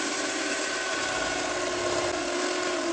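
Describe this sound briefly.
Electric hand mixer beating eggs and sugar in a bowl for sponge cake batter.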